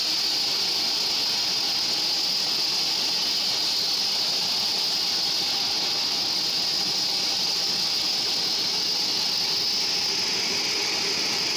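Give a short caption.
Large log band saw running and sawing through a mahogany log on its carriage: a loud, steady high-pitched whine over a rushing noise, with no pauses.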